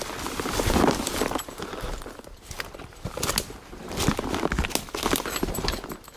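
Footsteps on dry leaf litter and twigs down a steep forest slope, with branches brushing past and clothing rustling: irregular crackles, snaps and thuds.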